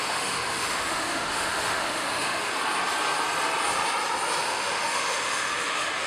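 Radio-controlled scale model helicopter built as a Bell UH-1 'Huey', in flight: a steady whine from its drive and rotors with many overtones. It grows louder towards about four seconds in, and its pitch sinks slightly as it passes.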